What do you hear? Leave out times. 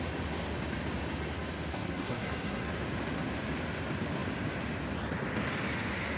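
Norfolk Southern diesel freight locomotive's air horn sounding a series of blasts for the grade crossing.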